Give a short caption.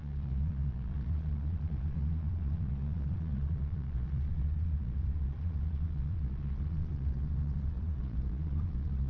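Steady low rumble of a car being driven: engine and road noise.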